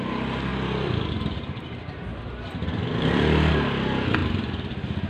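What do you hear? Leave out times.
Small motorcycle engine running and revving as the bike pulls away.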